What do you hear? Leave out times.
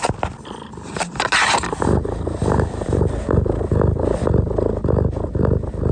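Domestic cat purring loudly close to the microphone.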